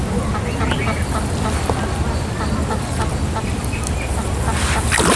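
A few faint bird calls over quiet ambience, then water sloshing and splashing near the end as a cast net is hauled up out of the pond.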